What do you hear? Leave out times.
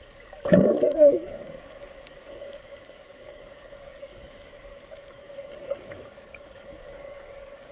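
Underwater sound picked up by a submerged camera: water gurgling over a steady hum.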